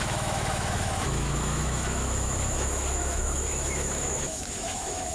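Insects chirring in one steady high-pitched tone, over a low rumble.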